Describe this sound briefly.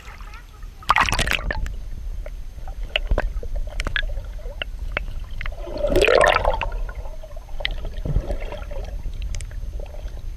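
Water sloshing and gurgling around an action camera as it is carried through the water by a swimmer, with irregular short splashes.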